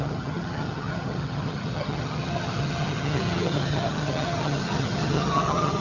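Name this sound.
traffic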